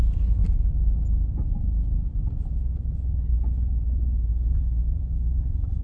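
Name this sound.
car interior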